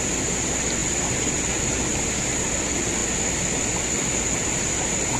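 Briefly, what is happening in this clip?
Shallow, fast river water running steadily over stones.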